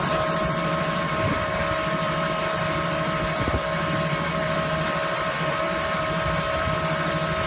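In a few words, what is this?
piling rig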